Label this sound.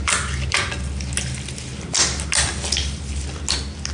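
slime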